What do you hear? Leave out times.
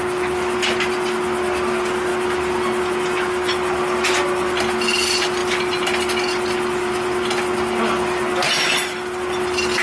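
Circle sawmill running idle between cuts: the blade and its drive give a steady, even hum with no change in pitch.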